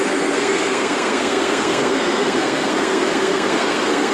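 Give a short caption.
New York City Subway R62A train pulling out of an underground station and accelerating away.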